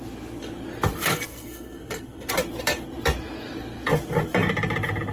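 Pie pan knocking and clicking against a wooden cutting board as it is turned and pressed while pie dough is worked into it: about a dozen short, irregular taps, the loudest about a second in.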